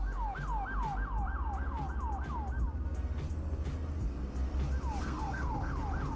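Fire engine siren: a fast falling wail, about three sweeps a second, in two runs of a few seconds each with a short gap between, over a steady low rumble.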